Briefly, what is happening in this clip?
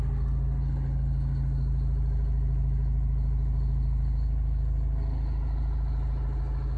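Engine of a Gradall G1000 truck-mounted excavator running steadily while its boom is worked, heard from inside the cab.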